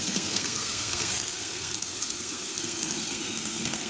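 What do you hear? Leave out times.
N-gauge model of a Kintetsu 12410-series electric train running on superelevated plastic-bed track: a steady whirring, hissing rattle of the motor and wheels on the rails that eases off and swells again as the train comes round the curve.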